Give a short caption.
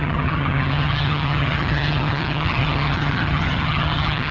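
Union Pacific steam special headed by Big Boy 4014 passing under power.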